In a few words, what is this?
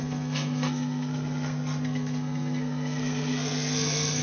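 hum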